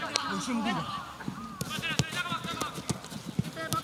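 Football players shouting and calling to each other on the pitch, including "Don't stop! Go!", with a few sharp thuds of a football being kicked, the clearest about two seconds in and just before the end.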